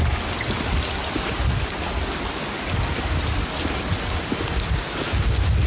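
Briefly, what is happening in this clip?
Steady patter of falling water drops, with scattered sharper drips and irregular low thumps underneath, the thumps heavier in the latter half.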